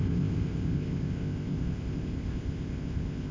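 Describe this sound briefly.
Steady low rumble of engine and airflow noise inside the cabin of a Boeing 737-700 with CFM56-7B turbofans, heard from a window seat over the wing during the approach.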